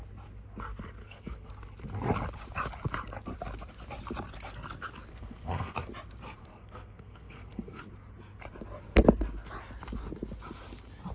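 Dogs panting while they play and scuffle through dry crop stubble, with rustling and scattered short knocks; one sharp knock about nine and a half seconds in is the loudest sound.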